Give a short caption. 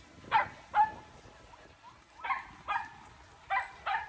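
Dogs barking in short, sharp barks.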